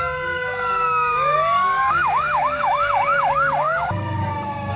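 Fire engine sirens, several tones overlapping. They start in a slow rising and falling wail, switch to a fast yelp of about three cycles a second about two seconds in, and fall back to a slow wail. A low engine rumble joins near the end.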